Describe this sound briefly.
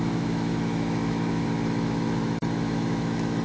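Engine-driven industrial vacuum unit running steadily under load.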